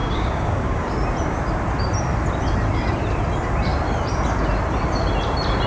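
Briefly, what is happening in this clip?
Small birds chirping and calling repeatedly over a steady low background rumble.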